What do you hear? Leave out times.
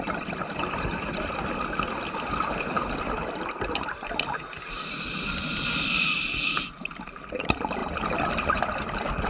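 Scuba diver breathing underwater, picked up by the camera.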